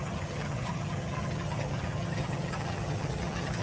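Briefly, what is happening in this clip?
Kubota DC105X combine harvester running steadily: a loud, unchanging deep diesel drone under a wash of mechanical noise from the working machine.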